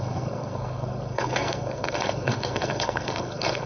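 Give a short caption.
Hard plastic fishing lures and hooks clicking and rattling in a clear plastic tackle box as hands rummage through it.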